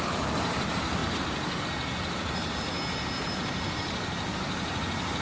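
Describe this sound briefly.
Street traffic.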